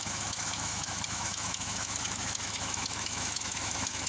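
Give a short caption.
Tractor's diesel engine running steadily at a constant speed, turning a tubewell pump through its PTO shaft and flywheel, with water pouring from the pump's outlet pipe.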